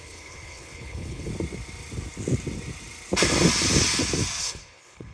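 Wind buffeting an outdoor phone microphone over a steady hiss. About three and a half seconds in, a loud rush of noise starts suddenly and cuts off about a second and a half later.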